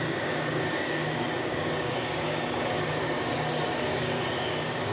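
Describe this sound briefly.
Double-stack intermodal cars of a freight train rolling around a tight curve, their wheel flanges squealing steadily and high-pitched over the rumble of the wheels.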